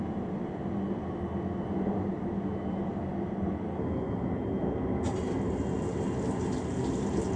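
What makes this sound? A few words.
shower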